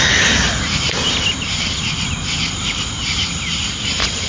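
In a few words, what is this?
birds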